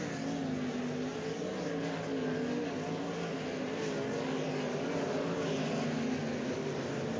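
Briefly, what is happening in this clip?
A field of 410 winged sprint cars racing on a dirt oval, several V8 engines running at once. Their pitches keep rising and falling as the cars go through the turns and down the straights.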